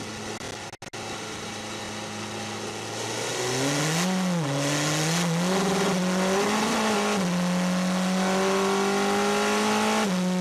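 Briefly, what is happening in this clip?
Onboard sound of the Toyota TS040 Hybrid racing prototype's V8 engine at speed.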